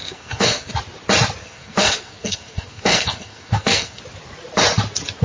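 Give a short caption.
Close-up eating sounds.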